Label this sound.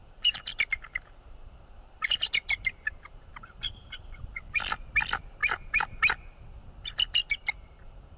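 bird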